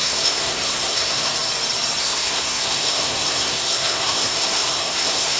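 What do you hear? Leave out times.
A steady high-pitched whine over an even hiss, with several unchanging tones layered in it, like a machine running at constant speed.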